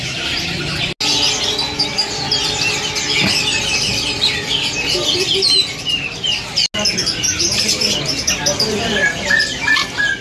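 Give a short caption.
Many caged songbirds chirping and twittering at once in a dense, overlapping chorus, with three brief gaps.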